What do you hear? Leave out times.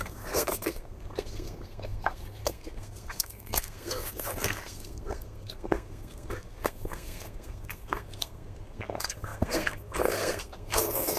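Close-miked eating of braised mutton ribs: wet chewing and mouth smacks as many sharp clicks, with a few longer rustling bursts of tearing meat, over a steady low hum.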